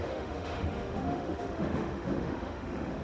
Soundscapes > Urban
London Underground last Train, Bethnal Green Area, UK
Recording from a late night tube train on the London Underground. Somewhere in the Bethnal Green Area, London. UK. 12/12/25
tube, mechanical, Underground, metro, loud, train, Londonunderground